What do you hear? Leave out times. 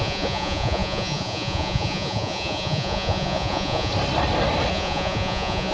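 Empty open-top coal cars of a long CSX coal train rolling past at track speed: a loud, steady rumble of steel wheels on rail.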